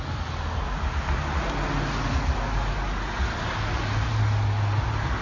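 Street traffic: cars passing on a wet, slushy road, a steady hiss of tyres with a low rumble beneath, swelling a little midway.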